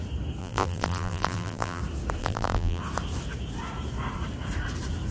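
A husky and a Pomeranian playing on grass: scattered light clicks and rustling as they tussle and settle, with no barking.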